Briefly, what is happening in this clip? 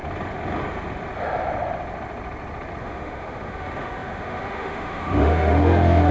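Honda CBR125 single-cylinder motorcycle riding on a street: a steady engine and road noise.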